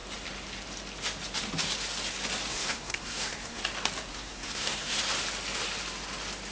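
Thin plastic sheet rustling and crinkling as hands peel it off squares of dough, in soft irregular crackles, busiest a few seconds in.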